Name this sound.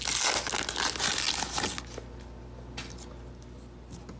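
card pack wrapper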